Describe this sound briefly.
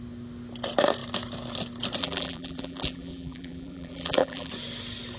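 Plastic disposable lighters clacking and rattling against each other as a hand digs through a tub packed with them: scattered sharp clicks.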